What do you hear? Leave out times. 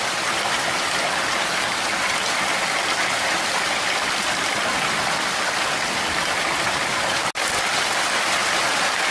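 Steady rain falling on spruce trees, an even hiss of drops on needles and branches.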